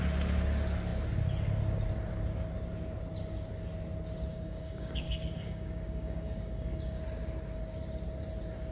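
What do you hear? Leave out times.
Outdoor ambience with scattered short bird chirps and a faint steady hum.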